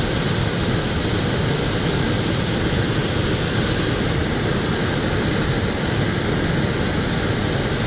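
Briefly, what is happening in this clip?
Indoor air handler running with its electric heat strips on.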